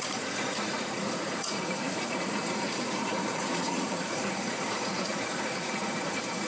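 Steady running water of a marine aquarium's circulation and filtration. Two sharp clicks break in, about one second and one and a half seconds in, the second louder.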